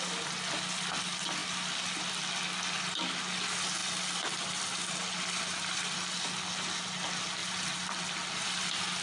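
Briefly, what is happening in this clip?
Squid, shrimp, mussels and chicken sizzling steadily in hot oil in a wide paella pan while a wooden spoon stirs them, with a few sharp knocks of the spoon against the pan.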